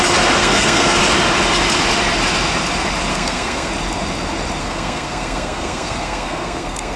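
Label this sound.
freight train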